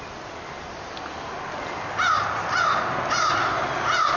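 A bird calling four times in quick succession, short harsh calls starting about two seconds in, over a quiet outdoor background.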